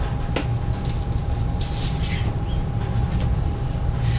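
Soft handling noise from a Rode boompole being raised and passed between hands: scattered light clicks and swishing rustles, over a steady low room hum.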